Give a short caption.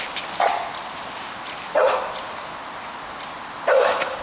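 A dog barking at a stick-wielding helper in protection (defence) training.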